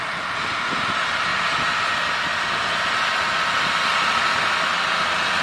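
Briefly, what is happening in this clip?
Tractor engine running steadily under load while pulling a disc harrow over dry field soil. It is mixed with dense rushing noise and irregular rattles, and a faint steady whine sits above it.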